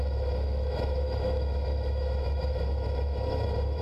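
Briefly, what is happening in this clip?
Tractor and grain cart running steadily while the cart unloads, the grain in it draining away. A constant machine drone with a strong low hum and a steady mid-pitched whine, unchanging throughout.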